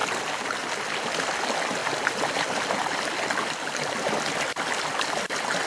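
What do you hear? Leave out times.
Small mountain creek rushing and splashing over a rock step into a pool, a steady water noise.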